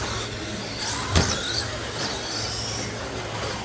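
Electric RC short-course race trucks (Traxxas Slash) running laps: a high motor-and-gear whine that rises and falls as they accelerate and pass. There is a single sharp thump about one and a half seconds in.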